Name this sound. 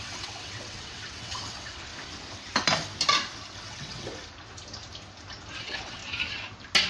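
wok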